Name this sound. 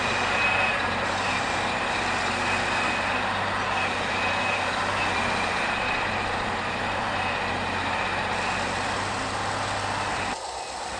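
engine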